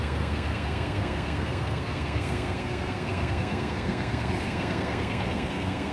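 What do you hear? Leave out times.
Steady low rumble and hum of background noise in a large exhibit hall.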